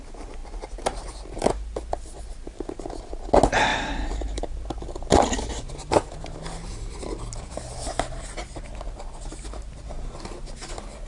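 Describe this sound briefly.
Thin white cardboard packaging being handled and unfolded, with light rustling of card and a few sharp taps and clicks.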